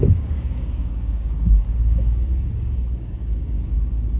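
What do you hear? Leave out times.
Car driving: a steady low rumble of engine and road.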